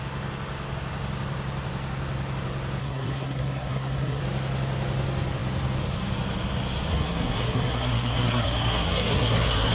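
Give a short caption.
Low, steady diesel engine hum that slowly grows louder, with crickets trilling steadily throughout.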